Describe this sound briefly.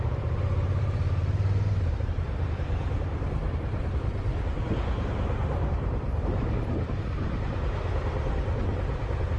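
Steady, loud low rumble of road noise on a moving ride, with vehicle sound in it.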